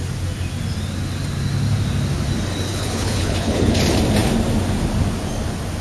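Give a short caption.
A car driving past on the road.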